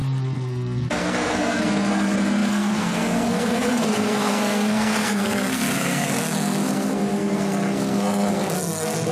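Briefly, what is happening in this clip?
Bilcross race cars on a gravel and dirt track, engines revving hard and easing off through the corners.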